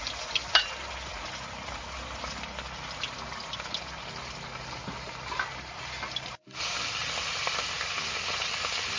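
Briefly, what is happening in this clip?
Fish sizzling as they fry in hot oil in an iron wok, a steady crackling hiss with small scattered ticks.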